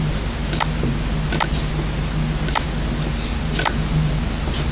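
Four single computer mouse clicks, spaced about a second apart, over a faint steady low hum.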